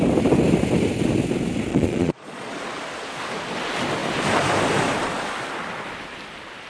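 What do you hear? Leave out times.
Sea surf breaking against a shore of rock boulders.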